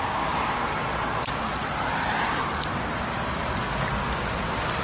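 Steady outdoor traffic noise, a low even rumble of passing cars, with one sharp click about one and a half seconds in.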